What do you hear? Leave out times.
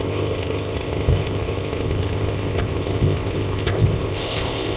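Skip lorry's diesel engine running as it reverses slowly up to a trailer, with a steady note over the engine.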